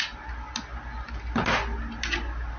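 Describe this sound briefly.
Cardboard box and clear plastic packaging tray being opened and handled: irregular clicks, taps and crinkles of plastic and card.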